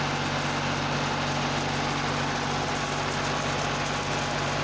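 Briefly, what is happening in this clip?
Tractor engine running steadily at constant speed, driving the power-sprayer's pump that feeds the spray hoses, with a steady hiss over it.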